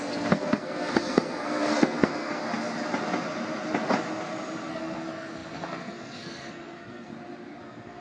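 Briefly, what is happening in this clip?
NJ Transit Multilevel double-deck coaches rolling past, the wheels clacking sharply and irregularly over the rail joints.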